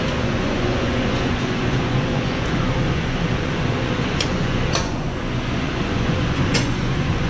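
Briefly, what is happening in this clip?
Steady mechanical hum and rumble with a constant low tone, the running noise of ventilation or kitchen equipment. A few light clicks and taps break in from time to time.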